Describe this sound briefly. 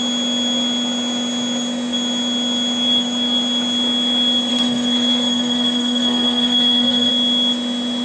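Radio receiver audio: a steady hum under a high whistling beat note, the 27 MHz test signal picked up by a near-field probe.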